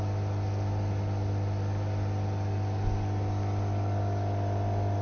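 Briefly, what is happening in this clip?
Aquarium filter pump running with a steady electrical hum, strongest low around 100 Hz.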